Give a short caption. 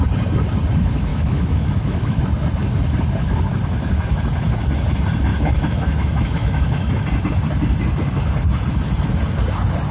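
Freight train hopper wagons rolling past with a steady low rumble.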